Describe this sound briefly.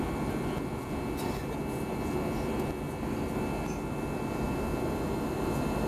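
Steady in-flight cabin noise beside the wing of an Airbus A320-214: the even rush of airflow and the hum of its CFM56 jet engines, with a few faint steady whining tones over it.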